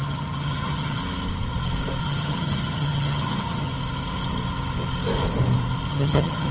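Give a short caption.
2015 Cat 349EL hydraulic excavator's diesel engine running steadily under load, with a steady whine as the upper structure swings and the boom and bucket move. A few brief knocks come through at intervals.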